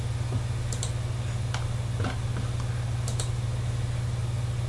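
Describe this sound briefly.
A few separate computer mouse clicks, over a steady low hum.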